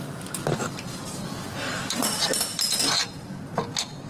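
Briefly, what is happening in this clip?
Metal clinks and light knocks as an oil pump with its pickup tube is offered up and seated against the underside of a Chrysler 318 V8 block. Scattered single clinks.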